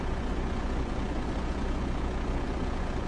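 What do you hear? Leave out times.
Heavy diesel engines of a John Deere tractor and a silage dump truck running at a pile of chopped wheat silage, while the truck's raised box tips out its load.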